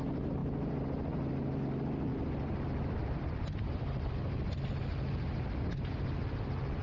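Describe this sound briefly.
Helicopter in flight, heard from inside the open-door cabin: a steady rotor-and-engine drone with a constant low hum, under a wash of rushing air.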